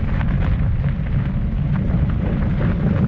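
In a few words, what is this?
wind noise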